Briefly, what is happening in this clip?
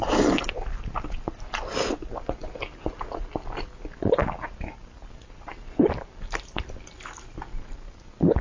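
A woman slurping and chewing spicy instant noodles close to a clip-on microphone. Frequent short wet mouth clicks and smacks.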